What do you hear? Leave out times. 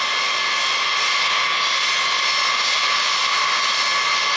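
Boeing B-52H Stratofortress's eight Pratt & Whitney TF33 turbofan engines whining steadily at low taxi power as the bomber rolls past, several high tones held over a steady hiss.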